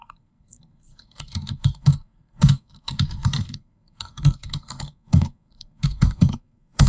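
Typing on a computer keyboard: uneven bursts of keystrokes beginning about a second in and stopping near the end.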